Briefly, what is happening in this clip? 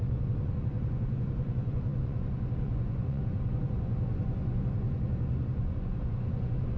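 Steady low drone of a truck's engine and road noise heard inside the cab while cruising on the highway.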